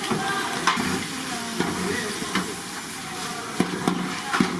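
Fish cakes frying in hot oil, a steady sizzle, with about five sharp clicks and knocks spread through it. Voices murmur faintly underneath.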